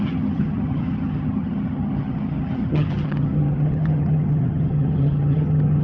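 Interior of a ZiU-682G-012 trolleybus getting under way: a steady electrical hum with road rumble, a click about two and a half seconds in, then a second, lower hum joining.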